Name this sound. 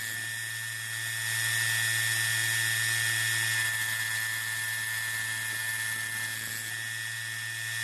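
milling spindle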